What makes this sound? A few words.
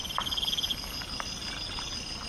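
insects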